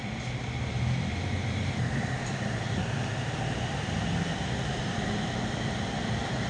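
Solaris Urbino 18 articulated city bus under way, heard from inside: a steady engine hum with road and rolling noise. A faint high whine comes in about one and a half seconds in.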